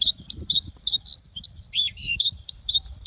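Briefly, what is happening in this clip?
Many small birds chirping constantly in a dense, high-pitched chorus.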